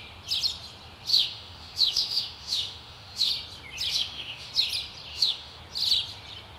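A small bird calling with short high chirps, repeated evenly about one and a half times a second.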